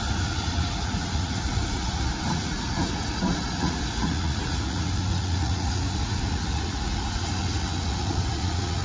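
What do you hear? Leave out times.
GWR 5600-class 0-6-2 tank engine 5643 hissing steam and rumbling as it moves slowly away from its carriages, with a few sharper knocks in the first part.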